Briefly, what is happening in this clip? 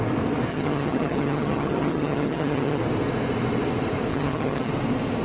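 John Deere 5075E utility tractor's diesel engine running steadily under load as its front loader bucket pushes through compacted, rocky soil. A few faint tones come and go, with occasional light knocks.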